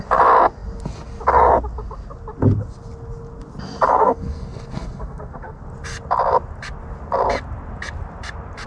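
Chickens squawking: about six short, harsh calls, a second or more apart, with a few faint clicks near the end.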